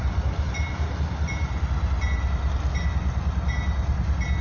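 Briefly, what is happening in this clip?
Diesel-electric freight locomotives led by a GE C44-EMi, with a GE C36ME and GE AC44i behind, running steadily toward the listener with a deep engine rumble.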